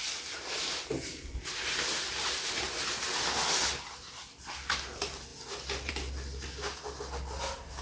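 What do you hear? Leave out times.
Rolled decal sheets on paper backing being unrolled and spread out by hand.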